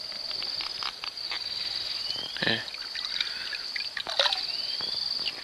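Steady high insect trill, with small splashes and drips of water as a hand gropes in shallow pond water for a swamp eel.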